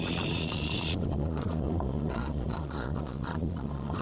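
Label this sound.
eaglet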